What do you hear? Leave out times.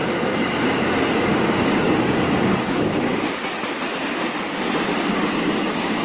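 FEPASA diesel locomotive D2363 approaching and passing under power.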